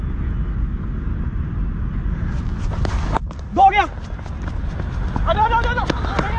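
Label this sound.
cricket bat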